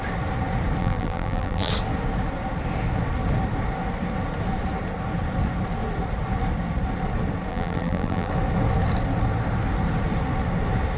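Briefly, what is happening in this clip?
Steady wind and road noise from riding at speed with a mounted action camera, with a steady faint hum and a few brief high ticks.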